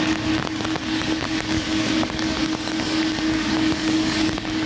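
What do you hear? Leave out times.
Boeing 777-300 jet engines at taxi power: a steady whining hum over the hiss of heavy rain.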